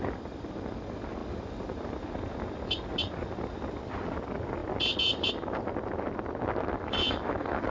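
Motorcycle riding at about 35 km/h, its engine and wind noise steady and slowly getting louder. Short high-pitched beeps cut through: two about three seconds in, a quick run of three around five seconds, and one more near the end.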